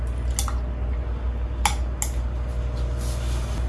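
Coffee poured over ice cubes in a glass, with three sharp ice clicks and cracks, the loudest just under two seconds in, over a steady low hum.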